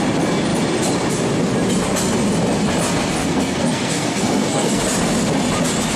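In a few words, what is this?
train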